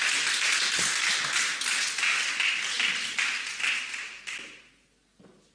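Audience applauding with many hands clapping, dying away about four and a half seconds in.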